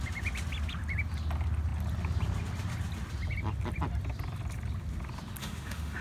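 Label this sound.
duckling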